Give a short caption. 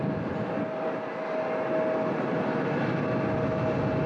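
Boeing 757-200 freighter's Pratt & Whitney PW2037 turbofan engines running at takeoff power.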